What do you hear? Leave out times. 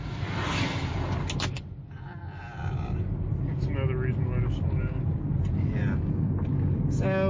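Steady low road and engine rumble inside a car on a mountain highway, with an oncoming oversized semi truck passing close by.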